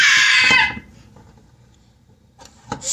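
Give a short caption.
Table knife scraping around baked muffins in a metal muffin tin to loosen them from the cups.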